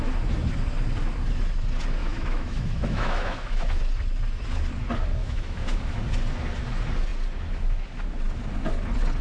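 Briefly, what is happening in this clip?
Mountain bike ridden on a dirt trail: a steady rush of wind buffeting the camera microphone, with tyre noise and scattered sharp knocks and rattles from the bike over rough ground.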